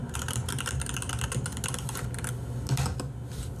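Typing on a computer keyboard: a quick run of key clicks, with one louder click about three seconds in.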